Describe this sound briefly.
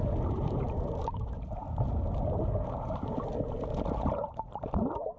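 Muffled underwater rumble and water noise from a camera held under water, with a steady hum running through it.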